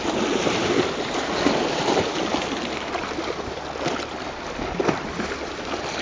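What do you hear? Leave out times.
Sea waves washing against shoreline rocks: a steady rush of surf that swells and eases.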